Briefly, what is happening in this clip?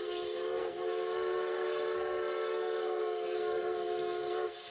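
Everett Railroad No. 11, a 2-6-0 Mogul steam locomotive, pulling out with steam hissing and its bell ringing steadily.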